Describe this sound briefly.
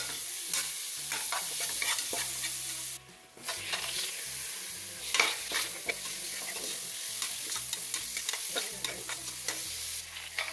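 Onions frying in hot oil in a metal pot: a steady sizzle, with a metal spatula scraping and clinking against the pot as they are stirred.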